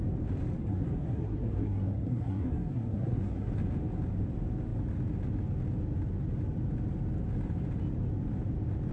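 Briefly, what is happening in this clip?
Cabin noise of a Boeing 787-9 on its take-off roll, heard from inside: a loud, steady rumble of the engines at take-off power and the wheels on the runway, with a few faint knocks.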